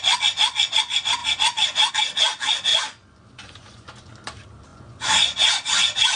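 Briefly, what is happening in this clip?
Hand hacksaw cutting through a block of cast iron clamped in a bench vice.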